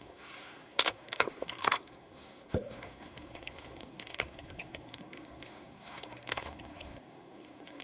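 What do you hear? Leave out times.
Small metal hardware and tools handled on a workbench: screws and parts rattling in a plastic organiser, with scattered clicks and scrapes.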